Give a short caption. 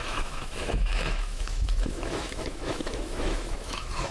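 Close-miked eating sounds: biting into and chewing a soft cake thickly coated in matcha powder, with many quick mouth clicks and smacks.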